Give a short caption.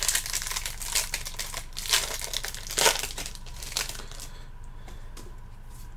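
Wrapping on a Topps WWE trading card blaster box crinkling and tearing as it is opened by hand.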